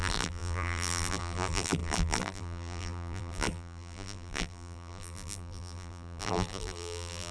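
1999 BMW Z3's electric power window motor starting up about six and a half seconds in with a rising whine that then holds steady, over the steady hum of the idling engine. Several sharp clicks come before it.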